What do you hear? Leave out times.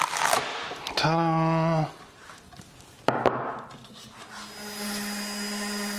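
Hammer knocking apart a wooden epoxy-pour form to free a cured epoxy tabletop, in quick runs of sharp taps and knocks.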